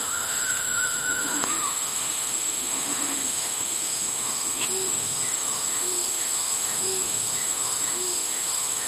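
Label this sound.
animal call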